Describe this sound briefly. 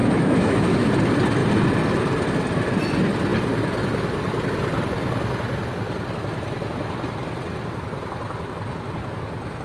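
A train running away into the distance, its wheel and running noise fading steadily until it is faint.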